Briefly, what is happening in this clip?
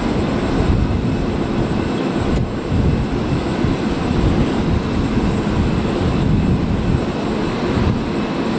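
Steady drone of aircraft engines running, a continuous noisy rumble with no breaks.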